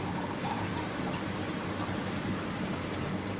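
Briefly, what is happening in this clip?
Broth with chicken and carrots simmering in a wok, a steady bubbling over a low hum, with a few faint ticks.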